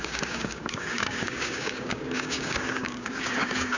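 Scraping, rubbing and irregular clicks of a motorcycle helmet being handled right against the helmet-mounted camera's microphone, with a faint steady hum in the second half.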